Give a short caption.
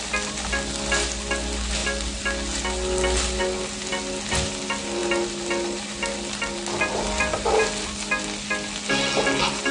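A sheet of seasoned dried whitebait (baengeo-po) sizzling and crackling in hot oil in a nonstick frying pan, with metal tongs pressing and turning it and clicking sharply against the pan a couple of times.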